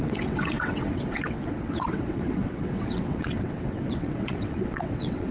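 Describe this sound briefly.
Hands working in a shallow puddle of muddy water.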